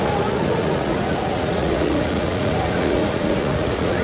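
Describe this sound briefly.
Outdoor theme-park ambience: a steady rushing hiss with the indistinct chatter of passing visitors.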